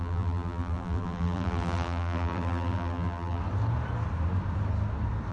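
A car passing by: its tyre and engine noise swells to a peak about two seconds in and then fades, over a steady low rumble.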